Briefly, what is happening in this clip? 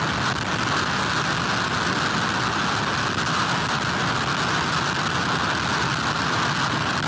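Steady, loud noise of hurricane wind and heavy surf pounding a pier, with no lulls or separate gusts.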